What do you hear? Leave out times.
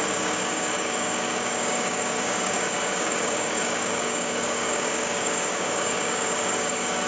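1969 Lucas 441B-72 horizontal boring mill running under power: a steady mechanical whir from its 20 HP drive, with several held tones and a thin high whine over it.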